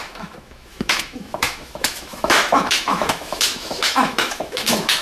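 A quick run of a dozen or so sharp crop strokes and slaps on the body, mixed with yelping, whimpering voices.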